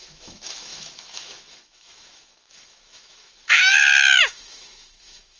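A woman's high-pitched squeal of delight, one loud cry under a second long about three and a half seconds in, holding its pitch and then dropping away at the end.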